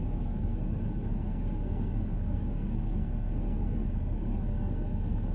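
Steady low rumble of a car heard from inside, engine and road noise with no sudden sounds.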